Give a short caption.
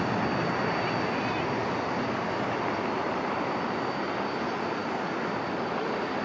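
Embraer E175's twin GE CF34-8E turbofans at takeoff thrust: a broad jet roar that fades slowly as the airliner lifts off and climbs away, with a thin steady high whine running through it.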